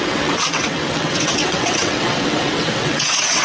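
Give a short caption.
Stainless-steel cups clinking against each other and the metal steamer tray as they are set down one after another, in sharp metallic clinks, some ringing briefly.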